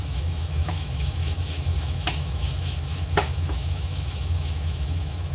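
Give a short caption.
Fried rice sizzling in a hot frying pan as it is stirred and turned with a wooden spatula and chopsticks, with scattered clicks of the utensils against the pan.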